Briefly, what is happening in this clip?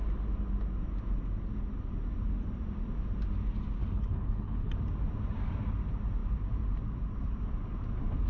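A car driving along a road, with a steady low rumble of engine and road noise.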